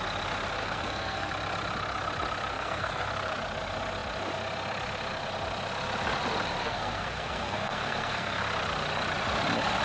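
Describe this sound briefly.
Dacia Duster SUV engines running steadily at low speed as the cars crawl off-road.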